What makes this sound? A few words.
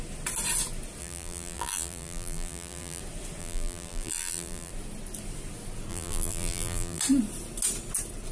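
spoon and bowl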